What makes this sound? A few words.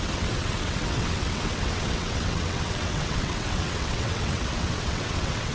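waterfall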